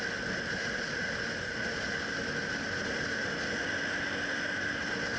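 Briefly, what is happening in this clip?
Motorcycle running steadily at cruising speed, engine and wind noise picked up by a handlebar-mounted action camera, with a steady high whine over it.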